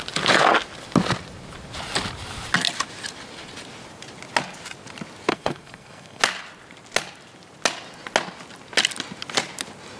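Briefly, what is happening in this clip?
Firewood being split into kindling, a short log knocked down onto upright pieces.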